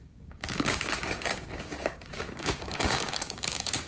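Plastic zip-top freezer bags crinkling as they are handled to hold portions of raw chorizo. The irregular crackling starts about half a second in.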